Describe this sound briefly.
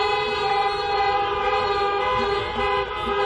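Several car horns held down together in a continuous chorus of steady tones, a honking protest by a slow-moving caravan of cars, with engine and traffic noise beneath.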